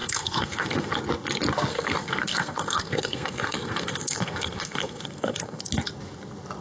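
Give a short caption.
Close-miked chewing and biting of raw croaker (min-eo) sashimi and skin.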